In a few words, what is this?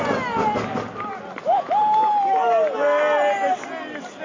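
crowd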